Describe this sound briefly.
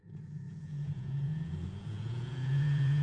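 Small blender's electric motor blending a hot mix of water, butter and matcha.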